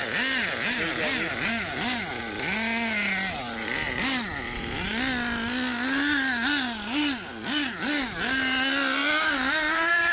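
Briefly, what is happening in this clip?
HPI Savage XL RC monster truck's small nitro engine revving, its pitch climbing and dropping over and over as the throttle is blipped.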